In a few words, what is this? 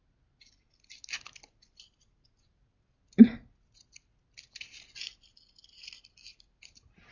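candy wrapper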